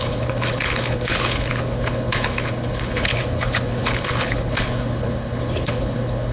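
Computer keyboard being typed on: about a dozen single keystrokes, irregularly spaced, over a steady low hum.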